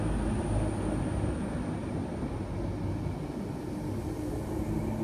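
Class 319 electric multiple unit pulling out of the platform close by, a steady rumble of its wheels and running gear on the rails.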